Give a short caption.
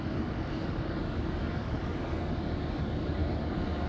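Steady road and engine noise heard inside a moving car.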